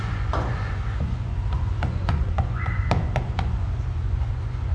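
Hands patting and pressing maize-flour dough flat on a wooden board, with a quick run of sharp clicks about two to three and a half seconds in, over a steady low hum. Two short high calls come through about half a second in and again near three seconds.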